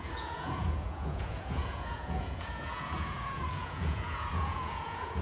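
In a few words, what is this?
basketball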